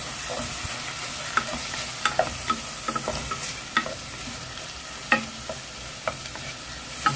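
Wooden spatula stirring tomato pieces frying in a little oil in a nonstick pan: a steady sizzle with irregular knocks and scrapes of the spatula against the pan.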